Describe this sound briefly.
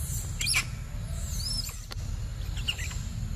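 Outdoor forest ambience.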